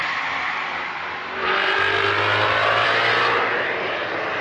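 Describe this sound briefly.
American muscle and sports cars lapping a racetrack one after another, their engines pulling hard, rising in pitch through each gear and dropping back at the upshifts. There are several separate passes.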